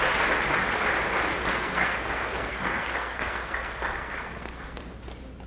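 Audience applauding, the clapping gradually dying down over the few seconds.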